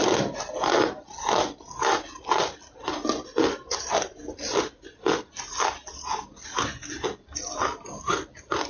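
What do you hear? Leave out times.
Close crunching of carbonated ice being bitten and chewed.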